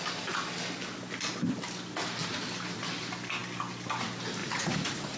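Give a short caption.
A puppy chewing on a raw chicken leg and thigh, bone and all: irregular sharp clicks and crunches of teeth on bone, with the meat knocking against the hardwood floor.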